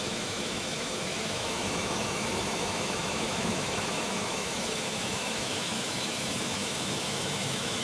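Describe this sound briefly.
Roasted peanut skin peeling machine running, a steady loud hiss from the machine as it works the peanuts.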